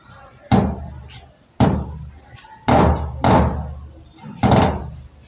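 Heavy drum hits in a slow, regular beat, about one a second with an extra hit now and then, each ringing out briefly.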